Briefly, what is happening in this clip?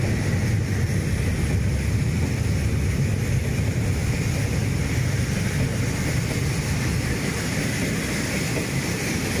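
D19E-942 and D11H-345 diesel locomotives hauling a freight train up a grade.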